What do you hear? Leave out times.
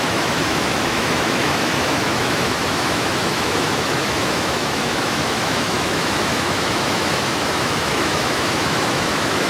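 Tvinde waterfall cascading down stepped rock ledges: a steady, even rush of falling water that holds the same level throughout.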